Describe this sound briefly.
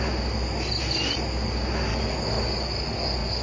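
Insects trilling in a steady, high, pulsing chirr, with a few short chirps now and then and a low rumble underneath.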